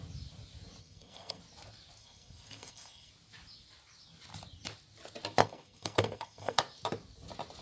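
Hands handling a CD glued to a sheet of EVA foam on a tabletop: soft rustles at first, then scattered short taps and clicks in the second half as the sheet and disc are pressed and moved.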